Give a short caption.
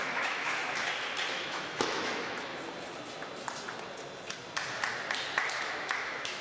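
Table tennis ball clicking off paddles and the table in quick, irregular sharp knocks.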